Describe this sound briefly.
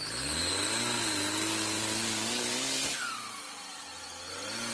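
Off-road 4x4's engine revved hard again and again while the vehicle struggles through deep mud. Its pitch climbs and drops in about six surges.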